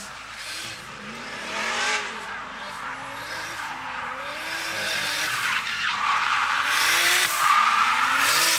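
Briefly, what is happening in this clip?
Drift cars sliding through corners, engines revving up and down over and over while the tyres squeal and scrub.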